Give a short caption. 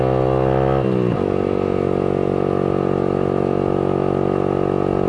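Yamaha R15 V3's single-cylinder engine running through a Villan aftermarket exhaust under way.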